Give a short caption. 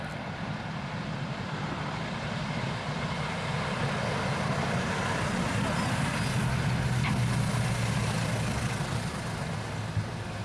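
Douglas DC-3's twin radial piston engines at takeoff power during its takeoff roll.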